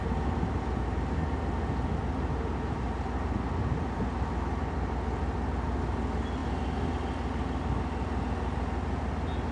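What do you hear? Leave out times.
KiHa 121 diesel railcar's engine idling steadily, a constant low hum with no revving.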